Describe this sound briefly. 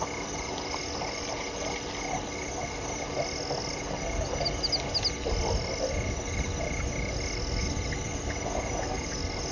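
Night chorus of crickets and frogs: a continuous high pulsing insect trill.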